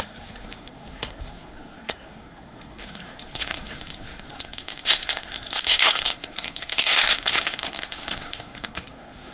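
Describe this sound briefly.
Trading-card pack wrappers being torn open and crinkled, with small clicks of cards being handled.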